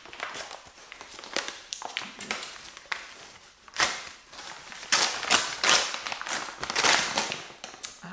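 Brown paper mailing bag being torn open and crinkled by hand: an irregular run of paper rustles and short rips, loudest a little past the middle.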